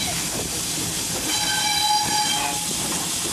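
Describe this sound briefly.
Small saddle-tank steam locomotive running along the line, heard from its front end as a steady mechanical noise with a low hum.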